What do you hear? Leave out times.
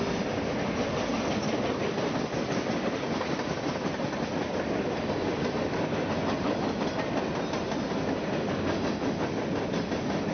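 Freight train cars (covered hoppers and boxcars) rolling past close by, their steel wheels rumbling and clacking steadily on the rails.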